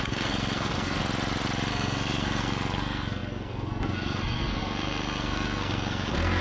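Small gas engine of a kayak motor running steadily just after being started, then getting louder near the end as it takes on more throttle.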